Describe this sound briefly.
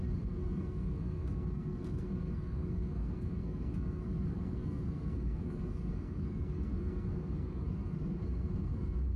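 Steady engine rumble of an Airbus A321-231 with IAE V2500 engines, heard inside the passenger cabin, with a constant low hum over the drone.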